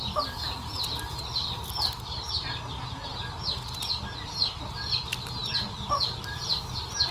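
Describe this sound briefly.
Chickens calling.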